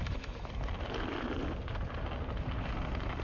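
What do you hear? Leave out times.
Mountain bike descending a loose gravel and dirt trail at speed: heavy wind rumble on the microphone over the constant crunch and rattle of tyres on stones and the bike clattering over bumps.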